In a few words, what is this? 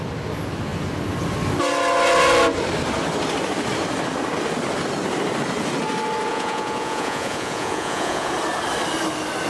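passenger train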